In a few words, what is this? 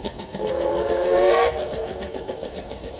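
steam whistle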